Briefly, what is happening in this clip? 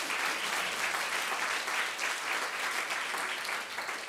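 Audience applauding.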